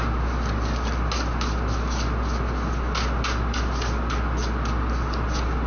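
A deck of tarot cards being shuffled by hand, overhand: soft, irregular clicks and slides of cards dropping from one hand to the other.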